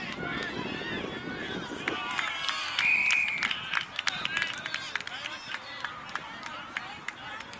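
Voices calling out across a junior Australian rules football match, with one short umpire's whistle blast of under a second about two and a half seconds in. A scatter of sharp clicks and taps follows through the second half.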